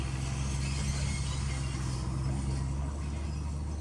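Crawler bulldozer's diesel engine running steadily with a low, even drone while the machine reverses.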